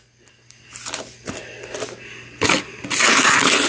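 Crunchy butter slime with mini foam beads being squeezed and worked by hand: faint crackling at first, then louder, dense crunching and crackling for the last second and a half.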